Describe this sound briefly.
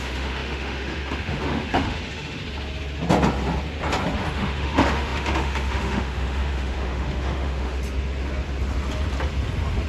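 Tata Hitachi hydraulic excavator's diesel engine running steadily while it loads broken stone into a dump truck.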